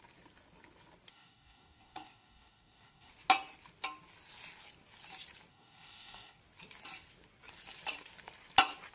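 A bare hand mixing ground rice flour into ripe jackfruit pulp in a metal bowl: faint, repeated wet squishing and rustling strokes, with a few sharp clicks, the loudest about three and a half seconds in and near the end.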